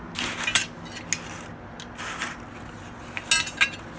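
Steel parts of a 1967 Polish AK parts kit being handled and set down, clinking and knocking against one another: a scatter of short metallic clicks, several in quick succession about three and a half seconds in.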